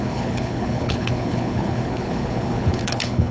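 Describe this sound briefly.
Plastic crinkling in scattered short crackles as a cat paws and bites at it.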